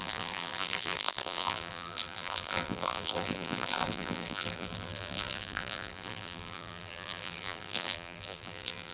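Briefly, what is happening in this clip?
Clear slime with purple glitter being stretched, squeezed and kneaded by hand, giving irregular sticky crackles and pops.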